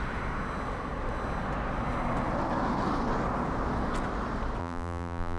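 Radio-interference noise picked up by a Tascam DR-05X handheld recorder: a steady low hum and hiss with faint high whistling tones, over street traffic that swells about halfway through.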